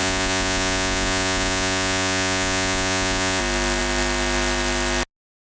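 A steady, faint electrical hum with a buzzy edge, holding one unchanging pitch, that cuts off abruptly to dead silence about five seconds in.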